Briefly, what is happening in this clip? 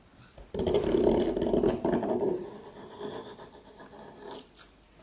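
Hand-forged swan neck gouge cutting curled shavings from a wooden board.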